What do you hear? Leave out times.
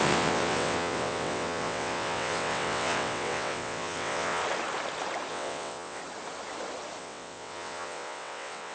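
Ocean surf washing below a shoreline path.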